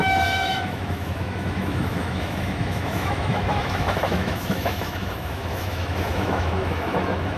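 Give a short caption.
Passenger train running at speed, heard from inside a carriage at its window: a steady rumble and rattle of wheels on the rails. Three short horn blasts sound over the first two-thirds, the first a little longer than the other two.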